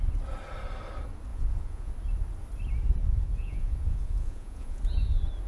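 A person blowing long, repeated breaths into a dry-grass tinder bundle that holds a bow-drill ember, coaxing the coal to flame; the breath rushes and buffets unevenly. A few short bird chirps come from about two seconds in.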